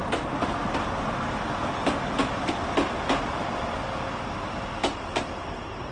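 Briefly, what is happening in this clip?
Diesel multiple-unit trains passing through a station: first a Class 158 running past close by and away. After a cut, a Class 175 comes in on a far track with a steady low diesel rumble that swells as it nears, its wheels giving a quick run of sharp clicks over rail joints and points.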